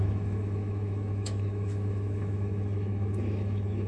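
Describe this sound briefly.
Vaillant boiler running on a central heating demand: a steady electrical hum with a low buzz.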